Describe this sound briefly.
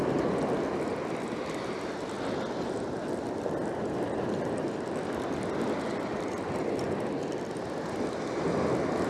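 Sea surf breaking and washing on a sand beach.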